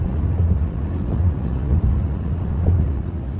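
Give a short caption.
Steady low rumble of road, tyre and engine noise inside a moving car's cabin at highway speed.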